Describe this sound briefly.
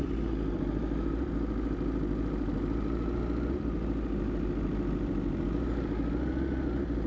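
BMW S1000RR's tuned inline-four engine idling steadily at a stop.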